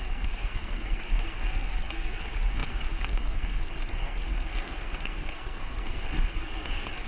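Two huskies running in harness, pulling a wheeled rig over asphalt: a steady rumble of rolling wheels and wind on the microphone, with a light, irregular patter of footfalls.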